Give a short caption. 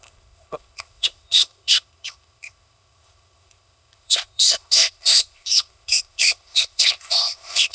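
Baby macaque crying out: groups of short, high, rising-and-falling squeaks.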